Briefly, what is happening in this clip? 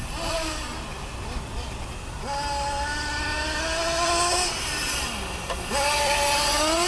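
1/8-scale nitro RC car engine revving as the car drives, its high note falling and climbing again and again.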